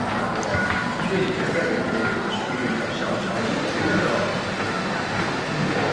Eslite Dun-Nan B2 Art Space
record at 02 August.2008, 7pm.
An art exhibitions call "very Fun Park".
Daan District, Taipei City, Taiwan